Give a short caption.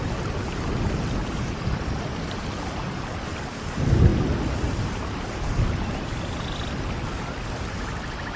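Steady rain falling on rainforest foliage.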